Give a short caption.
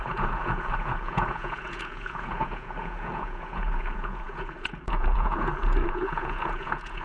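Water rushing and splashing around a surfboard as it rides a wave, with wind rumbling on the board-mounted camera's microphone.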